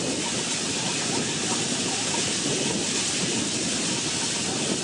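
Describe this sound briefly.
Steam-hauled train on the move, heard from just behind the tender of LNER A4 locomotive 4464 Bittern: a steady rush of wheel-on-rail running noise mixed with wind and hiss.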